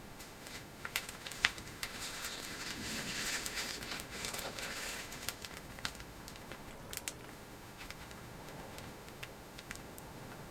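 Milk poured onto a bowl of fresh Rice Krispies: a soft hiss of pouring for several seconds, with the puffed rice crackling and popping in scattered faint clicks that go on after the pour stops.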